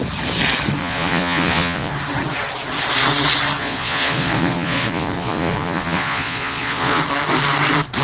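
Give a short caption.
Pressure washer running, its high-pressure water jet hissing and spattering as it cuts into the soil and tears up weeds by the roots, over a steady motor hum.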